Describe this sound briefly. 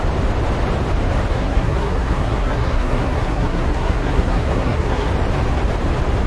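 Stream water rushing over rocks: a steady, loud wash with a heavy low rumble.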